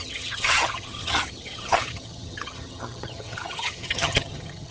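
Hands sloshing and splashing in shallow stream water among stones, in short irregular splashes.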